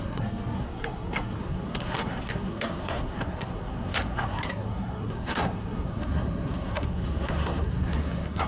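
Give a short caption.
Scattered sharp clicks and light taps of a steel straightedge and marker against a corrugated metal roofing panel while a cut line is marked, over a steady low rumble.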